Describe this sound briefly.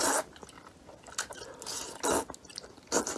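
Noodles being slurped and chewed at close range: a string of short slurps with chewing in the gaps.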